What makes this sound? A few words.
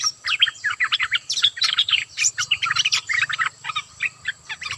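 bulbul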